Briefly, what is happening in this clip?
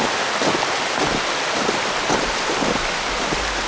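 Steady rush of the waterfall and its creek, a continuous hiss of flowing water.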